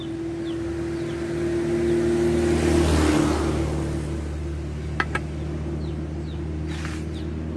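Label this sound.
rooster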